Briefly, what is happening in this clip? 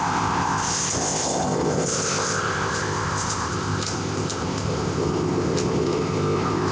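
Road traffic going by, motor vehicles swelling and fading.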